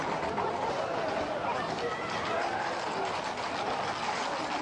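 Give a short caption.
Hooves of a tight group of Camargue horses clattering at a run on a paved street, mixed with a crowd's shouting voices.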